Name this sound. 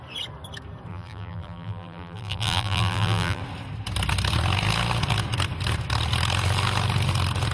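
aircraft engine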